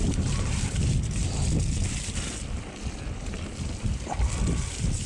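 Wind buffeting the microphone of a camera on a moving mountain bike: a low rumble that rises and falls, with a steady hiss above it.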